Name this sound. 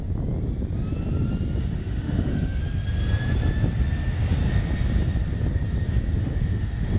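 jet engine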